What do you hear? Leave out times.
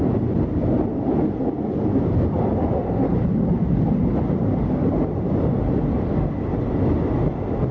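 Indian Railways express train's blue passenger coaches running past at speed: a steady, loud rumble with the wheels clattering over the rail joints.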